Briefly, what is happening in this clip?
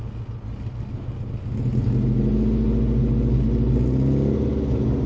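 Exhaust of a 1992 Rover Mini 1000's A-series engine, fitted with a long-centre-branch manifold, a 45 mm catless pipe and a large-bore Peco single-box silencer. It idles steadily.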